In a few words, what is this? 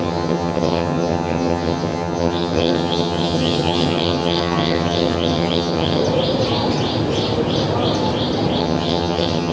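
outdoor ambience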